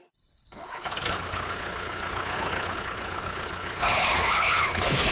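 Small motor starting up and running steadily, with a louder stretch about three and a half seconds in that carries a high wavering whine.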